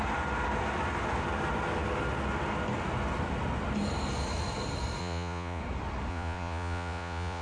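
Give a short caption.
KiHa 48 diesel railcar rolling slowly into a platform and braking to a stop.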